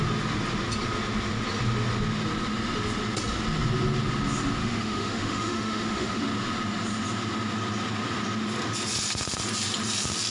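Steady rumble and hiss of water boiling in a steamer pot under a whole fish, with a thin steady whine running through it. A brighter, higher hiss joins about eight and a half seconds in.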